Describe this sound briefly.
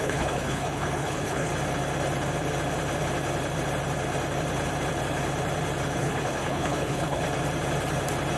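An engine idling steadily, its pitch and level unchanging.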